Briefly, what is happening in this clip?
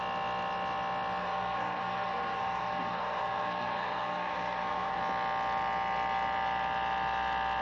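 Small aquarium filter's motor humming steadily, a constant electrical hum with no change in pitch.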